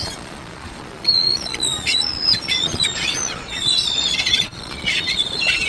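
A flock of gulls calling, many short high squawks overlapping, starting about a second in, as they go after food thrown to them.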